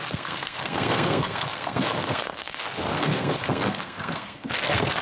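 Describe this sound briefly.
Crumpling, crinkling and rustling of recyclable waste such as plastic packaging and paper: a dense crackle full of small clicks. A low steady hum sounds under it in the latter half.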